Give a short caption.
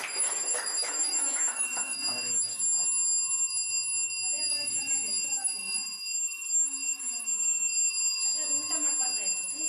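Small battery-powered electric bell with a metal dome gong, ringing steadily as the alarm of a model door alarm, set off when the door is opened.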